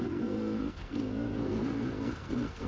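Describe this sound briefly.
Dirt bike engine revving up and down as the rider works the throttle on and off, with frequent short cut-offs and pick-ups.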